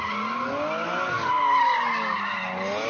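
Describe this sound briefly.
Nissan Z-car V6 engines revving up and down over and over while the rear tyres squeal and spin in continuous donuts.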